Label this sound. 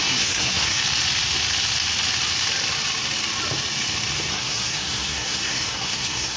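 frying food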